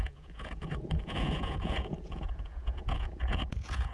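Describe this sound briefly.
Underwater sound through a GoPro's waterproof housing: irregular knocks, clicks and scraping as the camera is handled along the sandy bottom and rock ledge, over a constant low rumble.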